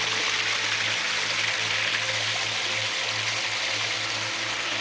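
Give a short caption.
Steady rush of stream water, with a low, steady hum beneath it.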